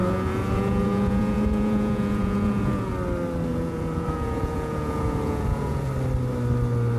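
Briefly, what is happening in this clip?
1981 Johnson Seahorse 15 hp two-stroke outboard running under way at speed, its engine note shifting up and down a few times, over the rush of the wake.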